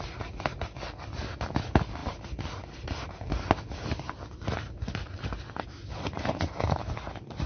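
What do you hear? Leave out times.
Hands rubbing, pressing and squeezing a small inflatable elephant of soft shiny vinyl.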